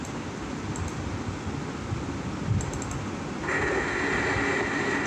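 Steady background hiss with a few faint clicks and a soft low thump a little before halfway; about two-thirds in, a steady high-pitched tone and louder hiss come in.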